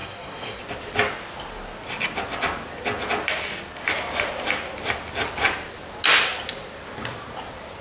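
Quick scratchy strokes of a drawing stick rubbing across paper, a short stroke every half second or so, with one sharp louder knock about six seconds in.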